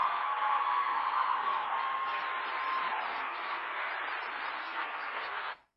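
Audience applauding, a steady wash of clapping after a line in a speech, which cuts off abruptly near the end.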